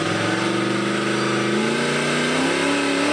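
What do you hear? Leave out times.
Chevrolet Monte Carlo SS donk's engine revving hard as it launches down the drag strip, its note climbing in steps before holding high.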